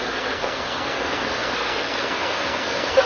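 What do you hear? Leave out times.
Steady rushing and splashing of floodwater, churned up as a vehicle tows an inflatable tube through a flooded street, heard from inside the vehicle.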